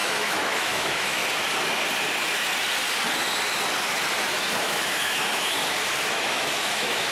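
Electric 4WD radio-control short-course trucks racing on a dirt track: a steady hiss of tyre noise with faint, wavering whines from the electric motors.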